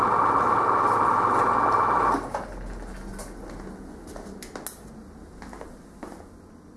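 A steady mechanical whirr with a low hum, typical of a Super 8 projector running off the end of the reel, that stops abruptly about two seconds in. Faint scattered clicks and knocks follow, growing quieter.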